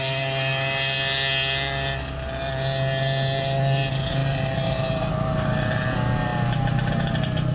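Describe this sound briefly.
Yamaha Chappy 80cc two-stroke moped engine riding away after passing close by.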